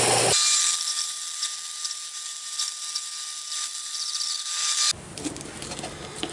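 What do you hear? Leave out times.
Bandsaw cutting through a black Delrin plastic rod.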